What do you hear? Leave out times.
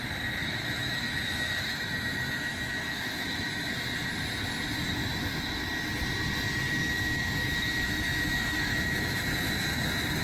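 Auxiliary power unit of a Lockheed WP-3D Orion running with a steady high whine, the propeller engines shut down. It grows steadily louder as the microphone approaches the aircraft.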